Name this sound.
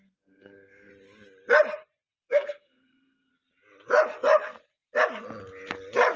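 dog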